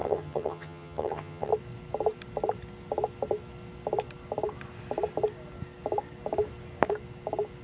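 HHO (hydrogen-oxygen) gas bubbling from a hose into an inverted water bottle submerged in a tub of water, a bubble blooping up about twice a second, over a steady faint hum.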